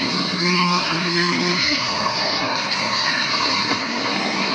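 A motor revving, its pitch sliding down and back up again and again.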